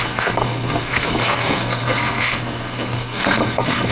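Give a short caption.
Scissors cutting into a moulded-pulp egg carton: scattered snips and crunches of the cardboard.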